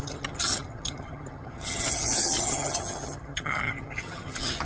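People slurping and chewing hot instant ramen noodles: several short slurps, with a longer slurp about two seconds in, over a steady low rumble.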